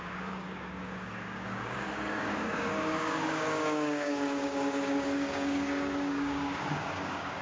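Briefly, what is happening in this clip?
Porsche 997 GT3 RS's naturally aspirated flat-six engine as the car approaches, passes and pulls away.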